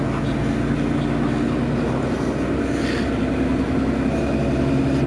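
Mercedes-Benz Citaro Facelift city bus engine idling steadily while the bus stands at a stop, with a short hiss about three seconds in.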